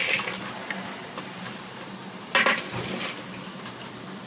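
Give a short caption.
A metal spoon knocking and scraping against a stainless saucepan and a glass bowl while caramel-coated popcorn is stirred: a few separate clinks and short scrapes with quiet gaps between.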